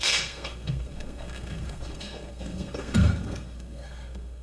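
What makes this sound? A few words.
clapperboard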